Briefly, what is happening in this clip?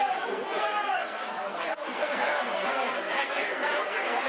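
Many people talking at once in a large hall: a dense, overlapping crowd chatter.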